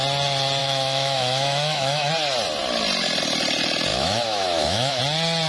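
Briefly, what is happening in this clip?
Stihl MS 382 two-stroke chainsaw cutting through mahogany logs: the engine is revved up in about four spells, its pitch wavering and sagging as the chain bites into the wood, easing back between cuts.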